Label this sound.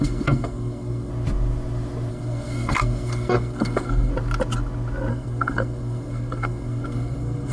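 soldering iron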